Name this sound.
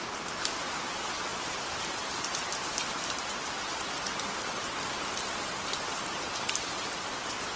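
rain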